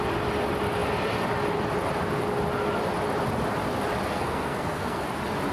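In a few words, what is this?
jet airliner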